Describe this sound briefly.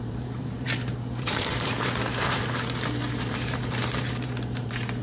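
Plastic zip-top bag crinkling and rustling in irregular bursts as a hand reaches in and scoops out crushed-cracker breadcrumbs.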